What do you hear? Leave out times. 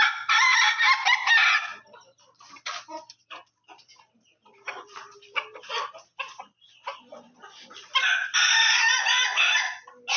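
Roosters of a pelung × bangkok × ketawa crossbred flock crowing.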